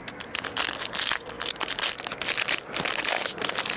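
Shiny foil trading card pack crinkling and crackling as hands handle it and pull it open.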